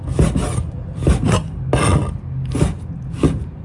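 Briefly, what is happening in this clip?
Cleaver chopping lemon slices into small pieces on a wooden cutting board.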